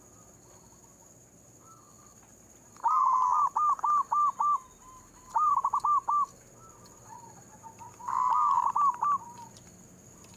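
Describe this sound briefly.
Zebra dove (perkutut) cooing: phrases of rapid, clipped coos run off in quick even series, alternating with single longer coos.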